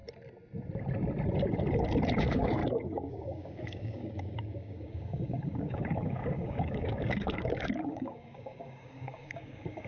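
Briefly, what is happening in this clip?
Scuba diver breathing through a regulator underwater.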